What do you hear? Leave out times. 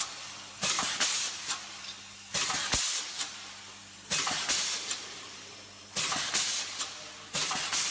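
Automatic plastic-eyelet clinching machine at work.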